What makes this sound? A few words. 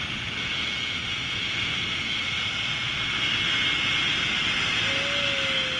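zip line trolley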